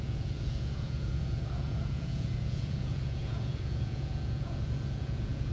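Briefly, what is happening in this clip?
Steady low engine rumble with a faint hum, with a few faint bird chirps high above it.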